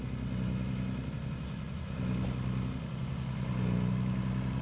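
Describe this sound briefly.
The diesel engine of a small dump truck running close by as the truck moves off, loud and steady with a low note.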